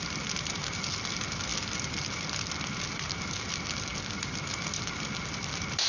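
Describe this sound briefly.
Large log bonfire crackling, with scattered sharp pops and snaps.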